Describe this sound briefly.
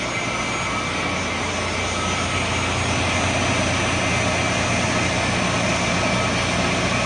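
CNC rotating-wire saw running, its spinning wire cutting through a slab of rock wool: a steady machine whine of several held tones over a low hum.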